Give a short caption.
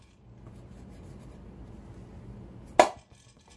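Sharp metallic taps on a 6-71 blower's end plate, knocking it over in small steps to close up the rotor-to-case bottom clearance.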